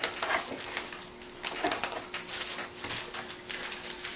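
Plastic packaging crinkling and rustling in irregular bursts as a bagged power cord and a plastic-wrapped part are handled and lifted out of a cardboard box, with one sharp knock near the end.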